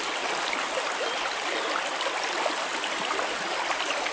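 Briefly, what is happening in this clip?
Small stream babbling steadily over a shallow, stony riffle.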